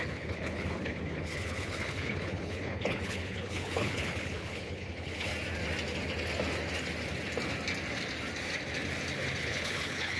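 Empty ballast hopper wagons rolling slowly past on the track, their wheels running with a steady high squeal that grows stronger near the end, and a few knocks.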